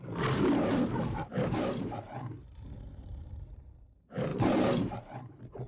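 A big cat roaring: two long roars back to back, then a quieter trailing rumble. A third roar comes about four and a half seconds in, followed by a few shorter calls.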